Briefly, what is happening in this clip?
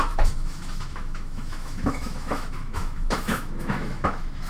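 Irregular light clicks and knocks of hands handling small objects at a desk, about a dozen scattered through.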